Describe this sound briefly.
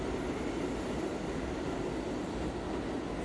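Bombardier R62A subway train pulling out of the station, its wheels and running gear rumbling and clattering on the rails.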